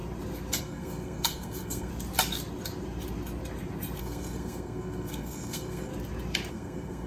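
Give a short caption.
Kitchen knife cutting a peeled raw chayote on a plastic cutting board.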